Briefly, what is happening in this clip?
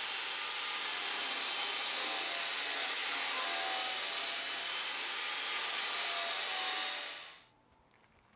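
Electric angle grinder with a sanding disc running against a steel panel: a steady high whine over a harsh rasping hiss.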